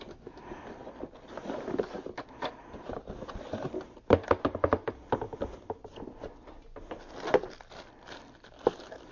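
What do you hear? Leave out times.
A Bluetooth motorcycle helmet headset being unboxed by hand: cardboard box and plastic bags crinkling and rustling, with irregular clicks and knocks as parts are handled and set down.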